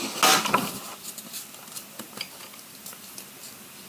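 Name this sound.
glitter bottle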